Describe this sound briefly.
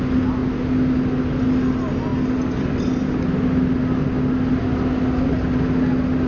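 Open-top double-decker sightseeing bus moving through city traffic, heard from its open upper deck: a steady low hum with road and traffic noise.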